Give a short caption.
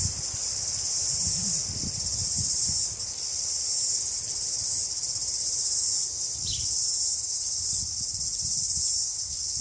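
A steady, high-pitched chorus of insects chirping.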